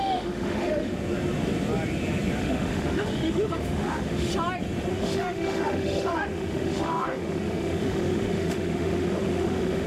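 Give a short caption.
Steady machinery hum inside a tourist submarine's cabin.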